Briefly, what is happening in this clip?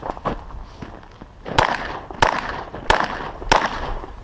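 A shot timer's start beep.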